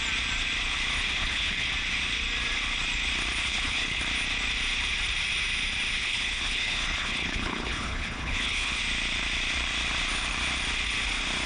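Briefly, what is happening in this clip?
Honda XR650L's single-cylinder four-stroke engine running at road speed, heard together with heavy wind buffeting on a helmet-mounted microphone.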